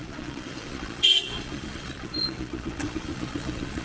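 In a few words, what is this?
motorcycle tricycle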